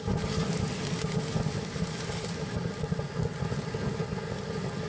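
'It's A Boy' ground fountain firework spraying sparks: a steady hiss scattered with quick crackling pops, busiest in the first couple of seconds and then settling into a more even spray.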